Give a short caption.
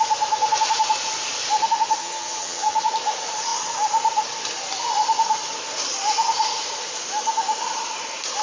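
A bird calling.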